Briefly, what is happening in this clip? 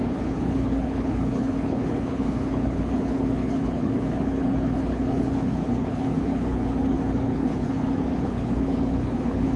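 Steady machine hum with a constant low drone and a faint hiss.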